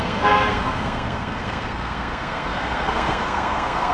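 Road traffic: a steady hum of cars driving past, with a brief horn toot about half a second in.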